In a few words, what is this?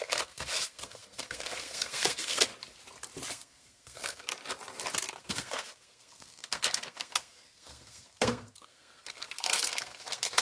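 plastic bag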